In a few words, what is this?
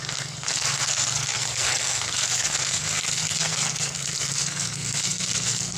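dry leaves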